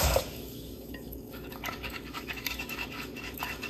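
Tap water running into the pot cuts off about half a second in. Then a magic eraser scrubs faintly against the inside of a water-filled glass pot in short, irregular rubbing strokes, working off burnt stains.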